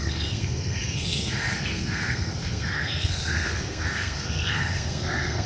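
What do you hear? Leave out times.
Woodland birds calling in runs of short, quickly repeated notes, over a steady high-pitched buzz that runs throughout.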